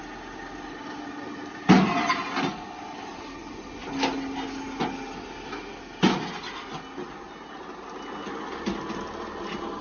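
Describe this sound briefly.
Concrete block-making machine line running: a steady mechanical hum with irregular, sharp metallic clanks and knocks as steel pallets of freshly pressed hollow blocks move along the chain conveyor.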